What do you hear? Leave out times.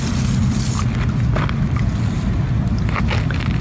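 A steady low hum and rumble, with scattered short rustles and clicks of grass stems brushing against the phone.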